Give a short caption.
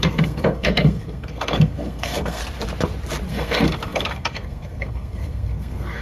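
Bursts of quick metallic clicks and clunks from front-suspension parts and tools as a steering knuckle is raised into place, over a low steady hum.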